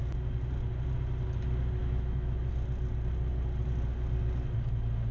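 Remos GX's Rotax 912 flat-four engine running steadily at low rpm with the propeller turning, heard as a deep even drone inside the cabin.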